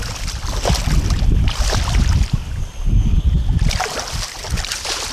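Hooked smallmouth bass splashing and thrashing at the surface beside a kayak as it is brought in to the net. Wind rumbles on the microphone and eases about three and a half seconds in.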